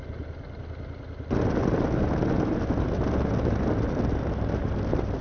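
Motorcycle engine and road noise heard from the rider's helmet camera: a quieter low engine hum, then an abrupt jump about a second in to louder, steady engine and wind rumble as the bike rides along.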